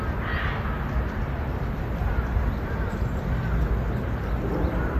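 Outdoor ambience: a steady low wind rumble on the microphone, with a few faint, short bird chirps.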